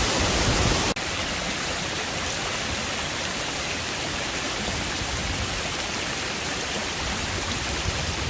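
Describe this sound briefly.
Shallow river flowing over stones, a steady rushing hiss, with low gusts of wind buffeting the microphone now and then.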